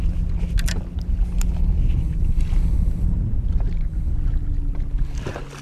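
Wind buffeting the microphone on choppy open water, a heavy low rumble, with a steady low hum underneath and a few short sharp clicks as a hooked crappie is reeled to the boat and lifted aboard.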